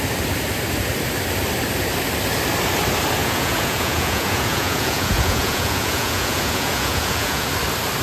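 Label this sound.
waterfall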